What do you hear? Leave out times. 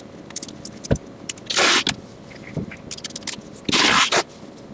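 Scissors trimming appliqué fabric close to the tack-down stitching: many sharp snips.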